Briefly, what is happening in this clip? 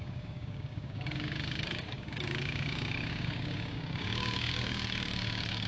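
Utility ATV (quad bike) engine running steadily as the quad rides along a sandy track.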